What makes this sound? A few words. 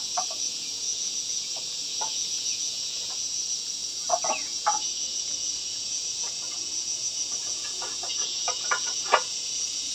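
insects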